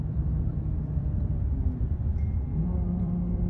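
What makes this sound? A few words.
vehicle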